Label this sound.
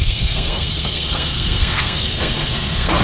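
insects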